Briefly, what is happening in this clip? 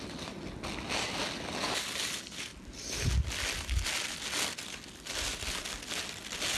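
Crinkly pink wrapping being handled and pulled open by hand, rustling and crinkling in irregular bursts.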